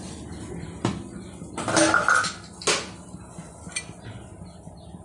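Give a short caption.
A metal pot of boiling ginger water knocking and clinking against the gas stove's grate as it is handled and lifted off the burner, over the steady noise of the boil.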